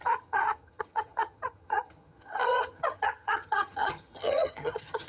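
A person laughing hard in quick repeated bursts, with a few longer drawn-out notes about two and a half seconds in.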